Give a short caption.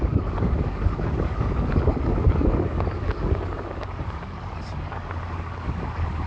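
A car driving: steady engine and road noise with a low drone.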